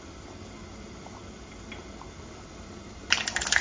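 Mustard seeds in hot oil in a small nonstick pan begin to splutter and pop suddenly about three seconds in, a dense, loud crackling as the tempering starts.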